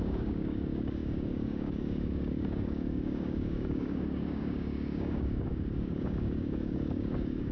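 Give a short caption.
Apollo 250RX dirt bike engine running steadily while being ridden.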